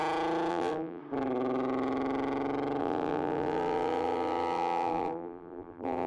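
Lowered VW Golf Mk5 accelerating hard away at full throttle, its engine note climbing steadily. Two quick upshifts break it: a brief dip about half a second in and a longer one near the end, each followed by the engine pulling again from lower revs.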